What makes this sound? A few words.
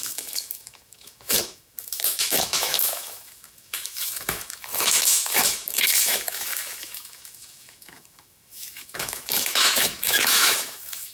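slime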